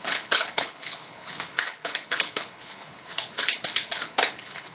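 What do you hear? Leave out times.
A deck of cards being shuffled by hand.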